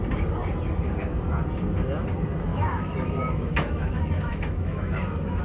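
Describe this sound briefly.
Busy city street ambience.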